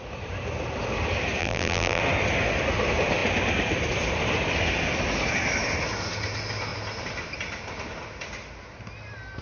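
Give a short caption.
A SEPTA Regional Rail electric commuter train passing close by on the rails.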